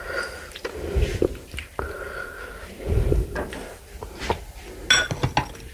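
Soft sounds of fingers mixing rice with poured curry, then a sharp ringing clink about four and a half seconds in as the glass curry bowl is set down on its glass saucer.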